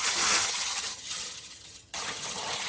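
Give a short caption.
Cockle shells clattering against each other and a stainless-steel bowl as they are shaken and scrubbed by hand.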